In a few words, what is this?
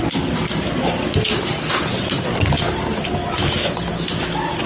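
person eating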